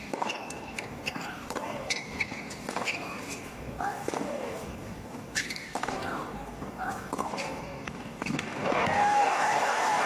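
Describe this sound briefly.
Tennis ball struck back and forth by rackets in a long baseline rally on a hard court, each hit a sharp pop with the bounces in between.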